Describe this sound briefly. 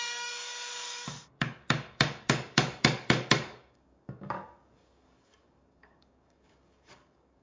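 Router running steadily at one pitch, its straight bit cutting a shallow butt-hinge mortise in a wooden face frame.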